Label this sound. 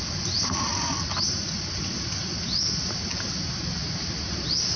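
animal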